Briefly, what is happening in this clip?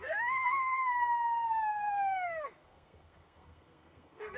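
Coyote howling: two long howls, each sweeping quickly up, held.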